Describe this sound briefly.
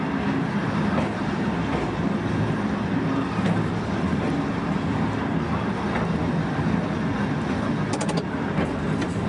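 Volk's Electric Railway car running along its narrow-gauge track: a steady rumble of wheels on rail.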